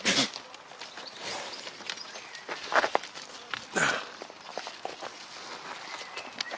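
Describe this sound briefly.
Footsteps and scuffing on dry dirt ground.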